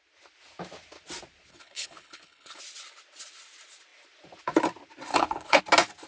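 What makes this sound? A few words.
nail gun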